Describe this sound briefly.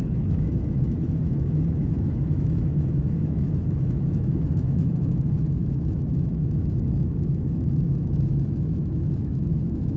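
Cabin noise of a Boeing 737-900ER at takeoff power, heard from inside over the wing.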